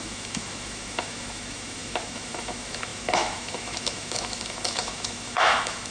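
Small screwdriver clicking and tapping on the screws and plastic base of a Dell G5 laptop as the screws are put back in after a RAM upgrade: light scattered ticks, with two louder clicks about three and five seconds in.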